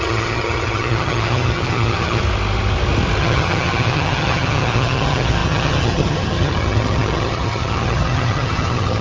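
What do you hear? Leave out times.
New Holland TT75 tractor's diesel engine running under load as it pulls a three-disc plough through dry ground, its low drone swelling and dipping.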